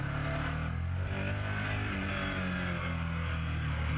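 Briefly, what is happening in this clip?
Ducati 1199 Panigale's Superquadro V-twin heard onboard at speed, with wind rush.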